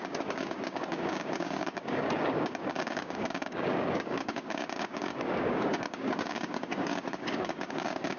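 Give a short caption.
Daytime aerial fireworks: a dense, unbroken string of bangs and crackling from shells bursting overhead.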